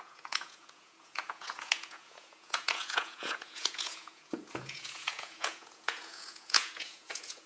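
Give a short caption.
Clear plastic shrink-wrap being torn and peeled off a new phone box and crumpled: an irregular run of crinkles and crackles.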